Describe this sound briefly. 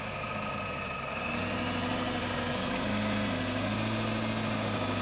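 Heavy diesel engine of logging machinery running, its pitch stepping up and down as it works under load.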